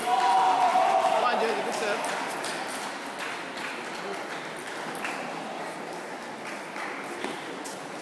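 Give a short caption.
Table tennis balls clicking off bats and tables, scattered sharp ticks from many tables, over the steady murmur of crowd chatter in a large sports hall.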